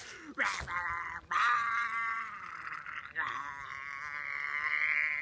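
Three long, quavering, bleat-like calls, one after another with short gaps, then a lower wavering sound near the end.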